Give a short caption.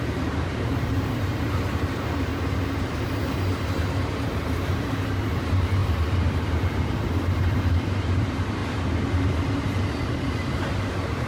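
Double-stack intermodal freight cars rolling past at speed: a steady rumble of steel wheels on the rails.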